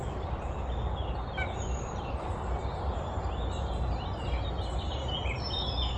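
Birds chirping and calling, many short notes from several birds, over a faint steady low rumble.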